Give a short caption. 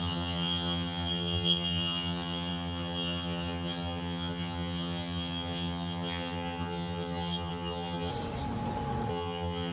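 Outdoor ambience.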